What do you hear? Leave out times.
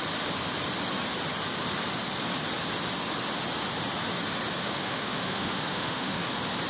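Steady, loud din of a weaving hall with many looms running, dominated by an even high hiss.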